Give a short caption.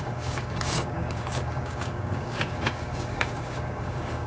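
Paper pattern sheets being handled and rustled, with scattered light clicks and taps, over a steady low hum.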